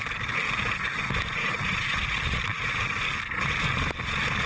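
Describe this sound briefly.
Fischer skis running through snow, heard from a camera mounted on the ski: a loud, steady rushing hiss of snow and wind over an uneven low rumble.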